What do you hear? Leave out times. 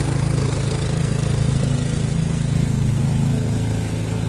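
A Toro SnowMaster 824 QXE snowblower's single-cylinder four-stroke engine running steadily under load while the machine throws snow.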